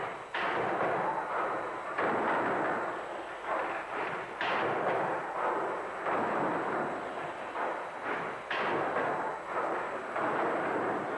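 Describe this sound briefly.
Rotative steam beam engine by James Watt & Co. running at about 11 strokes a minute.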